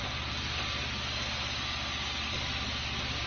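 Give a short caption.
A 36-inch sawmill bandsaw running steadily, its motor humming and its blade sawing slabs of kapok (randu) wood into boards.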